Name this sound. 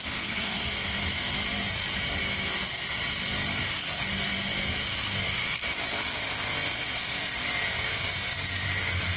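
rotary tool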